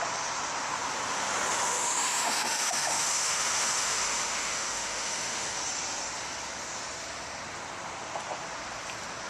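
Road traffic noise on a bridge: a vehicle passes, loudest about one and a half to three and a half seconds in, then a steadier, quieter traffic hum.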